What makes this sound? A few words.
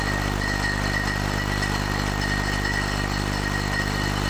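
hum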